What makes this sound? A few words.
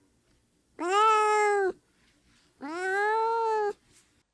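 cat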